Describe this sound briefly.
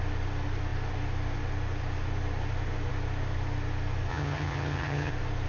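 Steady low machine hum with a faint steady tone above it and an even hiss, unchanging throughout.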